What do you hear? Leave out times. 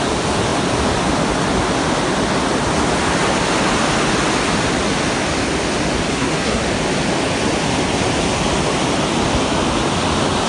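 Ocean surf breaking and washing up the beach, a steady rushing noise that swells and eases as waves come in, with wind rumbling on the microphone.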